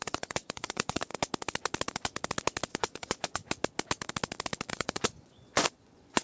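A pair of drum brushes played by hand: a fast, even stream of sharp clicks, about a dozen a second, that stops about four and a half seconds in, followed by three single louder strikes about half a second apart.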